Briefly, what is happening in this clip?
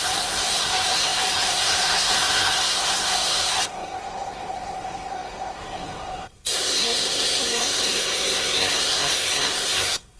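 Gravity-feed airbrush spraying paint: a steady hiss of air and paint.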